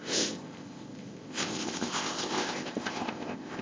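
Rustling and crinkling close to the microphone from gloved hands handling fishing tackle and a just-caught small perch. There is one brief burst about a third of a second in, then a longer stretch of rustling with small ticks from about a second and a half to three seconds.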